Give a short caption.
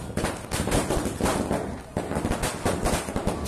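A string of firecrackers exploding in rapid, continuous bangs at close range.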